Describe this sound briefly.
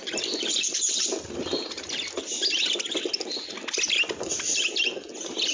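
A flock of budgerigars chattering, a steady, dense mix of quick high chirps and twitters.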